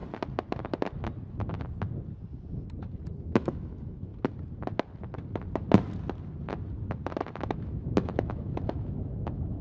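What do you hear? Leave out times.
Aerial fireworks display: a steady run of sharp bangs from bursting shells over a low rumble. Later on, the bursts come in separate clusters of rapid crackling pops.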